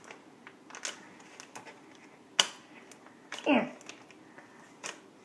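Scissors snipping at a sealed foil minifigure packet: a few separate sharp clicks of the blades, the loudest about two and a half seconds in.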